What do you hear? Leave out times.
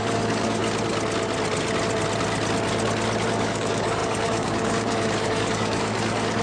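Bulldozer's diesel engine running steadily, heard from on board the machine.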